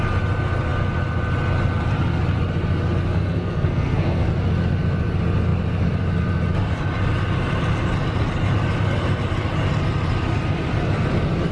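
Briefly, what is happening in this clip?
Mack R-series truck's diesel engine running steadily under way, a loud low drone heard from inside the cab mixed with road noise.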